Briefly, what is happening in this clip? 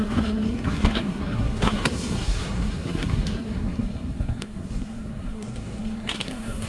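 Leaves and branches rustling and scraping against the body and fishing rod while pushing through dense shrubs, with scattered sharp clicks over a steady low hum.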